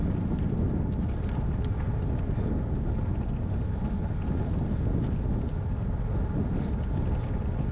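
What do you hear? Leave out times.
Steady wind rumble on a bicycle-mounted camera's microphone while riding, mixed with the bicycle's tyres rolling over the road and a few light ticks.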